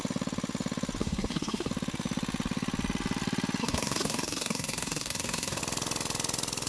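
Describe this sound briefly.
Small gas engine of a mini bike running under way, its pitch rising and falling as the throttle is worked. The sound changes abruptly several times.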